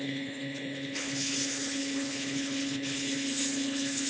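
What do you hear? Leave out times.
Airbrush spraying at low pressure, about 12 psi, a soft steady hiss of air. Under it a small electric motor hums steadily.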